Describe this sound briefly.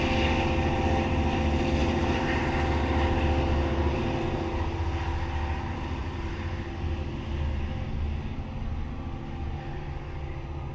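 Long Island Rail Road DM30AC diesel locomotives running under power as the train pulls away.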